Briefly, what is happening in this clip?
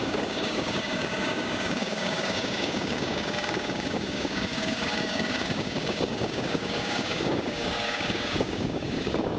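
Eurocopter EC130 B4 helicopter taking off and flying overhead: its single turboshaft engine and Fenestron tail rotor whine over the rotor noise, loud and steady.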